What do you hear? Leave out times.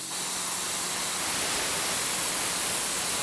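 Cut 80 plasma cutter, fed by its built-in air compressor, cutting through 16 mm steel plate: a loud, steady hiss of the plasma arc and air jet, with a faint steady low hum underneath.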